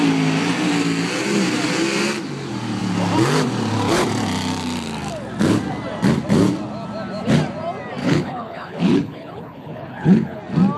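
Mud-drag truck engine at full throttle, its pitch wavering, dropping away suddenly about two seconds in; spectators' voices talking fill the rest.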